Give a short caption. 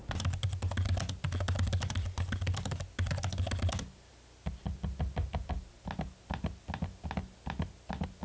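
Laptop keys and trackpads of the Razer Blade 15 Advanced and ASUS ROG Zephyrus G15 being typed on and clicked in turn. Stretches of fast, dense key clatter alternate with sparser, slower clicking.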